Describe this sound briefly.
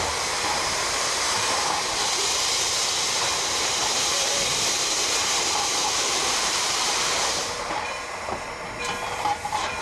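Frisco 1630, a 2-8-0 steam locomotive, working hard under a heavy train, heard from the tender: running gear and rail noise with a loud steady hiss of steam.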